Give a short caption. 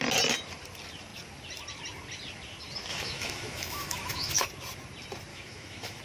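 Irregular sharp knocks and clicks of a cleaver on a wooden chopping board as banana flower is cut and the pieces are handled. Birds chirp faintly in the background.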